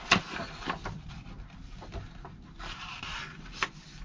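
Stiff paper pages of a handmade journal being turned by hand: a sharp flap about a quarter of a second in with rustling after it, a longer sliding rustle near three seconds, and another sharp flap just before the end.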